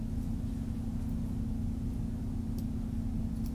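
A steady low hum with background hiss, and a few faint soft ticks about a second in, near three seconds and near the end.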